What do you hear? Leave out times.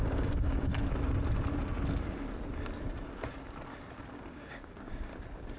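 Mountain bike descending a dirt trail.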